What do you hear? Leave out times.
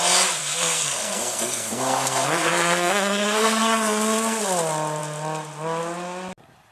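Rally car driven hard on a gravel stage, its engine revving with the pitch climbing and dipping through gear changes, over a hiss of tyres on loose gravel.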